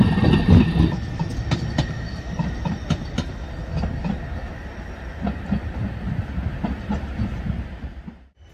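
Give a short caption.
Siemens Avanto tram-train running along the track.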